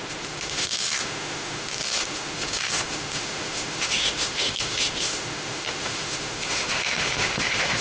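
Paper rustling and rubbing in a series of short, scratchy bursts as hands press and smooth glued paper strips around a rolled-paper tube. The loudest cluster comes near the end.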